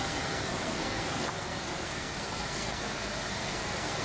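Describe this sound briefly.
Jeep Rubicon's engine and drivetrain running steadily, heard from inside the cabin as it creeps through a muddy, water-filled off-road trail.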